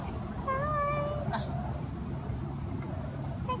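A person's high, wavering call, about half a second long and about a second in, over a steady low background hum; speech starts near the end.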